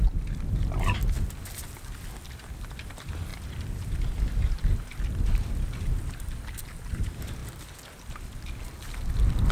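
Gusty wind buffeting the microphone with a loud, uneven rumble, over pigs grunting and eating feed in the mud.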